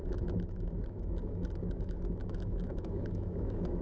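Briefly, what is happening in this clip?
A cyclocross bike ridden fast off-road.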